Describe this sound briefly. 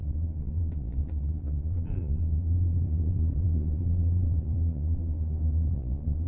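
Steady low rumble of engine and tyre noise inside a moving car's cabin.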